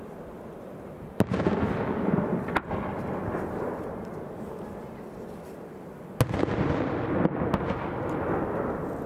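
Aerial firework shells bursting: two loud sharp bangs, about one and a half seconds in and again near six and a half seconds, each followed by a long rolling rumble with a few lighter pops.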